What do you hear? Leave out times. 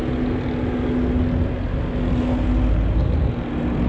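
Farm tractor engines running and working under varying load, their pitch rising and falling; the sound changes abruptly a few times.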